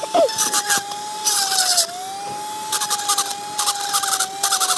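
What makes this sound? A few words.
power drill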